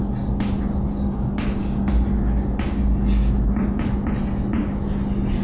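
Chalk writing on a chalkboard: a string of short, irregular scratching strokes and light taps, over a steady low electrical hum.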